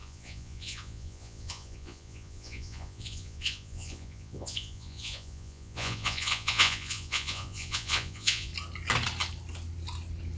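A person chewing battered fried seafood close to the microphone: quiet, irregular crunching and mouth sounds, thickest from about five to nine seconds in, over a low steady hum.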